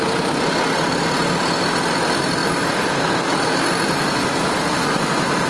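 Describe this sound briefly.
Detroit Diesel Series 50 four-cylinder diesel of a 1998 Nova Bus RTS transit bus, heard from on board, running steadily under the hum of the air conditioning.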